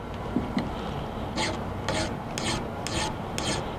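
Hand file rasping across a small piece of square steel stock clamped in a vise, flattening the top and taking off the sharp corners. The strokes start about one and a half seconds in and go evenly at about two a second.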